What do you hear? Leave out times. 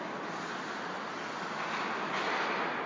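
Steady background din.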